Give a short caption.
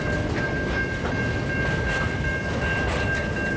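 A freight train's wagons rolling past close by: a steady rumble of steel wheels on the rails, with repeated clicks as the wheels cross the rail joints, and a steady high ringing tone over it.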